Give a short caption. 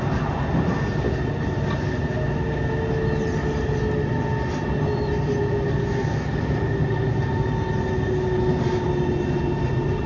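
Inside a Kawasaki C151 metro car in motion: steady wheel-and-track rumble under the electric traction motors' whine, which slowly falls in pitch as the train slows.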